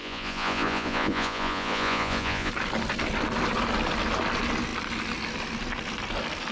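Diamondback Recoil mountain bike rolling over a dirt and gravel trail: a steady crunch of tyres on loose ground, dotted with small clicks and rattles from the bike, a little louder from about half a second in.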